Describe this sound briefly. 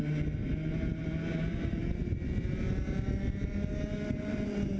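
Two-stroke racing kart engine at full race pace, its pitch climbing on the straights and dropping back as it slows for the corners, over and over, with wind and tyre noise underneath.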